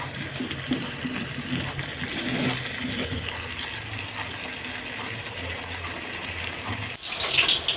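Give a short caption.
Scattered knocks and clinks of a metal strainer and spatula against a nonstick frying pan as fried eggplant pieces are tipped into coconut-milk sauce and stirred.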